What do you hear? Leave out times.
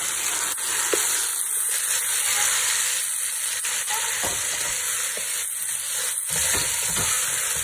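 Marinated chicken pieces just added to browned onions, sizzling in hot oil in a pot as they are stirred with a spatula. There is a steady sizzle with a few knocks of the spatula against the pot.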